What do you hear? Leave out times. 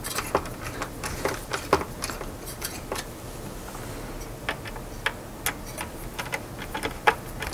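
Mounting screws of a CPU cooler bracket being turned down by hand with a screwdriver: a run of small, irregular metal clicks and ticks as the screws are tightened a few turns at a time.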